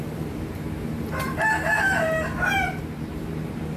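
A rooster crowing once, one call about a second and a half long starting just over a second in, over a steady low hum.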